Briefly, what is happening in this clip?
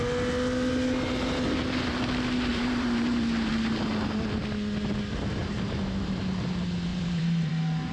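Kawasaki sportbike engine under way at speed, its note rising and falling with throttle and gear changes, heard from on the bike with heavy wind rush over the microphone.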